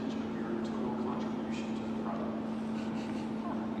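A man's voice talking to a room, over a constant low hum.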